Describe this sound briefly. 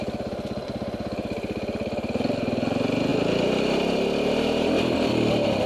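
KTM enduro dirt bike engine running on a trail ride, close up from the helmet, its revs rising and falling repeatedly.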